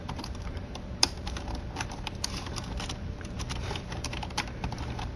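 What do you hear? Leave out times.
Computer keyboard keys clicking at an irregular pace as emoticons are typed with Shift, colon and parenthesis key combinations.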